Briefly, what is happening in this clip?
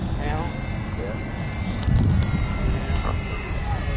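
Wind buffeting the microphone.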